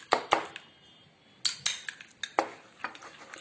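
A metal spoon stirring thick mayonnaise-and-sauce mix in a small ceramic bowl, clinking sharply against the bowl's sides at irregular moments, with scraping in between.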